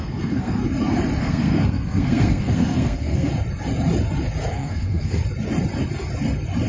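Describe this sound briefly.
Whitewater rapids of the Nile rushing over rocks: a loud, steady, deep rush of churning water.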